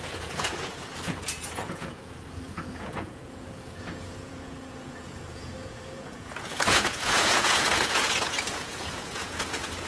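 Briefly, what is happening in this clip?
Hyundai 160LC tracked excavator running steadily while its bucket breaks up and drags through piles of wooden house debris.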